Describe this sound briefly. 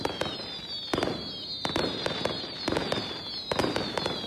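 Fireworks going off: a rapid, irregular string of loud bangs mixed with many overlapping short whistles that fall in pitch.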